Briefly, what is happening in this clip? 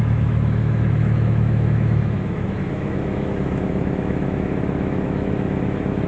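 Engine droning steadily, heard from inside a car's cabin while the car rides a river car ferry.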